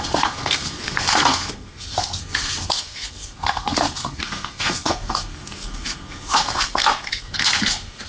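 Scratchy rustling and scraping of shoelaces being pulled and tied on a canvas sneaker, in short irregular bursts.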